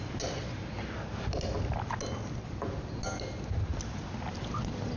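Knife and fork clinking against a ceramic plate while a dish is cut: a handful of faint, sharp clinks at uneven intervals.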